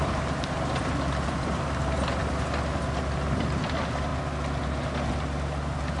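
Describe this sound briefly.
Heavy diesel engines of a dump truck and bulldozer running steadily.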